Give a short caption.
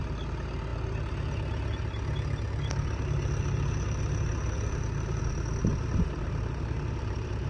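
Diesel tractor engines running steadily, a John Deere 5310 labouring through deep paddy-field mud.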